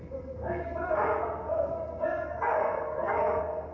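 A dog barking, a string of about four high-pitched barks about a second in and near the end.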